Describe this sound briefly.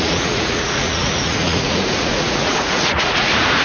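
Freefall wind rushing over a skydiver's helmet camera: loud, steady wind noise throughout.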